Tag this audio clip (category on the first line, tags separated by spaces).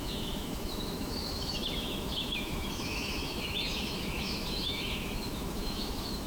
Soundscapes > Nature
natural-soundscape artistic-intervention phenological-recording alice-holt-forest soundscape sound-installation Dendrophone raspberry-pi field-recording nature data-to-sound weather-data modified-soundscape